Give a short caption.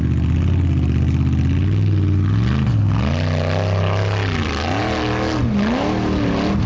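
Formula Offroad unlimited-class buggy's engine under full load climbing a steep dirt hill.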